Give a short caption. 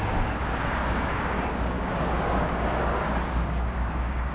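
Urban street traffic: vehicle engines running in a continuous low hum, with traffic noise swelling and easing as vehicles move along the road.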